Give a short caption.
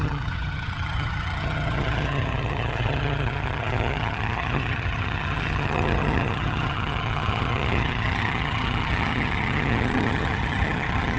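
Sonalika DI-745 III tractor's three-cylinder diesel engine running steadily under load as it pulls a trolley heaped with soil.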